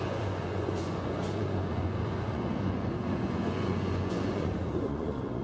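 City bus engine running as the bus passes at the curb: a steady low rumble with a hum, and a few brief high hisses.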